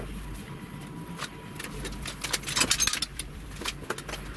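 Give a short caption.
Pencil and pen working on a graph-paper notebook, heard close: scattered light taps and scratches.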